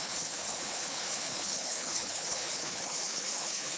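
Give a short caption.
Steady rush and splash of water gushing from a 7.5 HP solar pump's outlet pipe into a pond.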